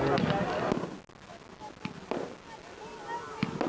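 Fireworks going off: five sharp bangs, the last two close together near the end.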